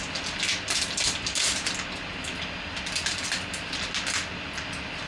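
Plastic wrapper of a trading card pack crinkling and crackling as it is torn open by hand, in irregular short crackles and clicks.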